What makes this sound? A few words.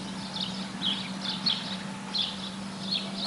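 level crossing bell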